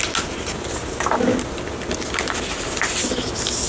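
Photocards being slid into plastic binder pocket pages: scattered light clicks and crinkles of the plastic sleeves, the sharpest in the first half-second, with a short rustle of plastic near the end.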